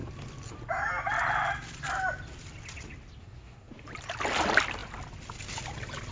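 A rooster crowing once, about half a second in, with a short trailing note. A brief noise follows near the middle.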